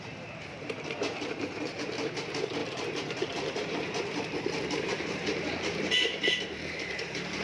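Night street traffic dominated by a small engine running with a fast, steady rattle, with motorbikes passing; a short double beep about six seconds in.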